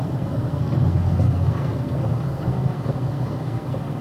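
Box truck engine running with a steady low hum, heard from inside the cab as the truck picks up speed from a crawl.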